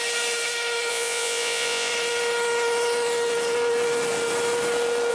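Steam locomotive whistle sounding one long, steady single-note blast over the hiss of escaping steam.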